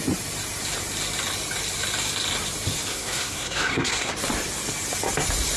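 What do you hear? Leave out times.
Aerosol spray can of primer hissing steadily as it is sprayed onto metal door hinges, with a few faint knocks.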